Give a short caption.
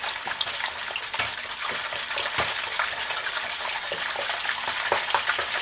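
A cuckoo clock's metal movement being scrubbed by hand in a sink of hot soapy water.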